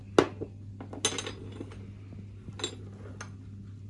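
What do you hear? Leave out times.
Utensil clinking against glass dishware: a handful of sharp knocks.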